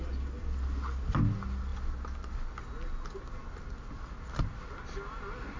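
Stack of trading cards handled and flipped through by hand, with soft clicks and slides of card stock. A sharp knock comes about one and a half seconds in, and a smaller one about four and a half seconds in.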